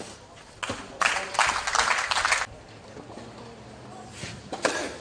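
A few sharp knocks in the first second, then a voice speaking for about a second and a half, and a short burst of sound near the end.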